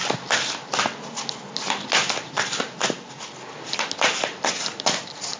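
A deck of tarot cards shuffled hand over hand: a run of quick, irregular card flicks and soft slides, about two or three a second.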